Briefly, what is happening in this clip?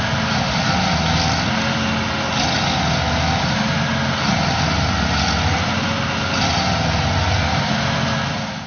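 A large engine running steadily under load.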